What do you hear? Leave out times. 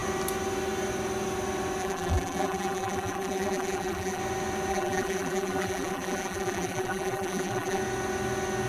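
Mighty Viper VT-25B CNC turning center running idle with a steady machine hum and a few constant tones.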